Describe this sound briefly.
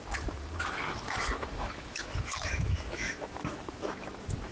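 Close-miked mouth sounds of two people eating pork and rice with their hands: chewing and biting, with a steady run of short, irregular clicks and smacks.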